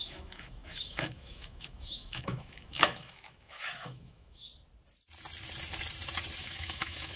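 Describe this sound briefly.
Chicken thighs sizzling skin-side down in hot fat in a frying pan over a wood fire, a steady hiss.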